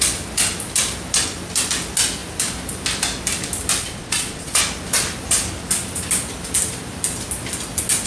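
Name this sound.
ticking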